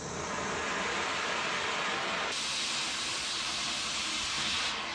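Oxy-acetylene cutting torch hissing as it cuts steel, with sparks flying. The hiss turns louder and sharper about halfway through and eases back near the end.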